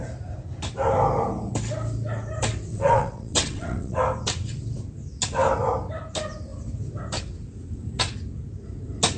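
A long-handled garden tool striking dry ground in a steady rhythm, about once a second. Short animal calls come between the strikes.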